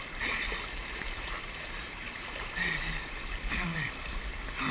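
Creek current rushing and splashing around a swamped kayak pinned against a fallen log, with a few short bursts of splashing.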